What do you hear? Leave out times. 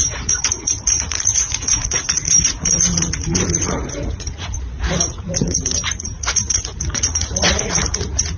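A dog nosing and pushing a blanket over a baby: soft, irregular rustling and clicking of fabric with light jingling, in short flurries.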